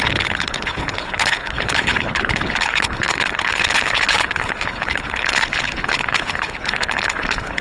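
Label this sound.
wind noise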